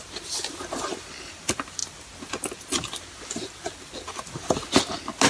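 A small cardboard box being picked at and pried open by hand, fingers working at the packing tape: irregular scratching, crinkling and clicks, with one sharp, loud snap about five seconds in.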